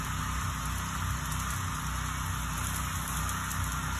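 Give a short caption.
The small gasoline engine of a soft-wash pressure-washing rig runs steadily at an even speed, with the hiss of water spraying from the hose on top.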